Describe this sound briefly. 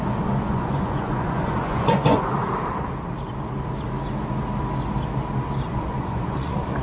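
Road traffic and wind noise heard from a moving bicycle: a steady rushing hum with a faint constant tone.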